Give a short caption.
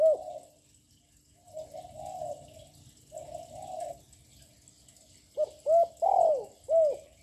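Young spotted dove cooing loudly and continuously.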